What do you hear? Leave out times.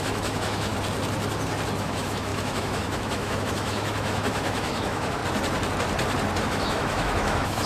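Soft detailing brush scrubbing through soap foam on painted truck body panels and chrome badge lettering: a steady rubbing swish over a faint low hum.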